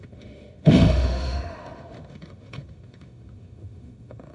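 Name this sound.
sigh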